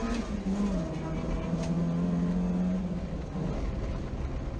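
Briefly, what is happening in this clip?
BMW E30 rally car's engine heard from inside the cabin, running hard over steady road and wind noise.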